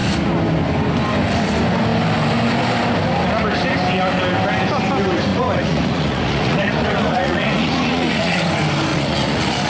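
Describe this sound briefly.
A field of enduro stock cars racing around a dirt oval, many engines running at once, their pitch rising and falling as cars accelerate, lift and pass.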